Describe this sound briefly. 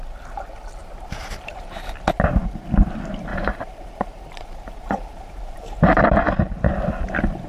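Water sounds heard from a camera under the surface: a steady muffled wash with scattered sharp clicks.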